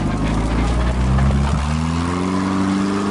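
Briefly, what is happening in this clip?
Off-road 4x4 engines revving up and down over and over as they pull through mud, the pitch rising and falling in long swells.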